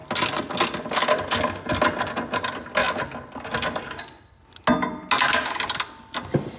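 Hand ratchet with a 10 mm socket clicking in quick runs as it loosens nuts, with a short pause about four seconds in before the clicking resumes.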